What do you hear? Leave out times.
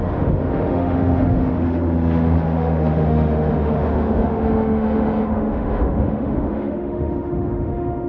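MQ-9 Reaper drone's turboprop engine flying past low overhead.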